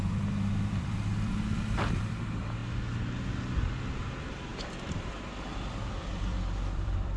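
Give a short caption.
Jeep Wrangler's engine running as it rolls slowly past on a gravel road.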